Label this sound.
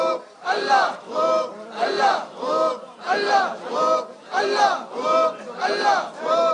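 chanting crowd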